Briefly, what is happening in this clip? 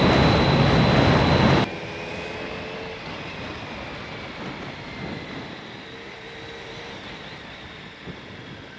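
Wind rush and engine of a BMW K1200GT motorcycle riding at speed in rain.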